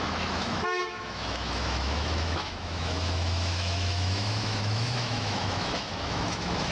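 Street sounds: a short vehicle horn toot about half a second in, then a vehicle engine running low and steady. A couple of sharp knocks are heard.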